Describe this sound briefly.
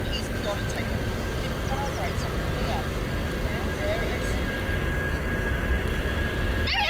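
Distant aircraft engine: a steady low rumble with a faint steady whine above it.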